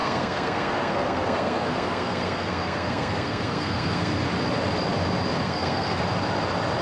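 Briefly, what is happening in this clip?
Airplane engines running loud and steady, with a thin high whine over the rushing noise.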